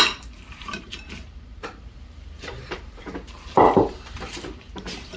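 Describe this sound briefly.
Metal serving spoons clinking and scraping against plates and serving bowls as food is dished out, in irregular sharp knocks with short gaps between them.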